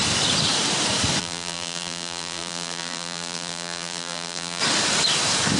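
Steady outdoor breeze hiss with a few faint bird chirps; near the end, a small click and a couple of soft low knocks.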